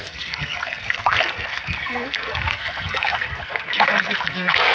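Shallow river water sloshing and splashing in small, irregular bursts as hands and legs move through it while groping for fish.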